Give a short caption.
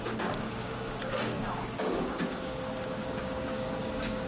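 Kitchen work: raw chicken breast fillets being handled in a stainless steel tray, with a few short clicks and knocks.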